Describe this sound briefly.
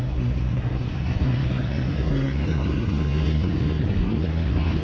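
BMW touring motorcycle's engine running at road speed under heavy wind rush over the helmet-mounted microphone.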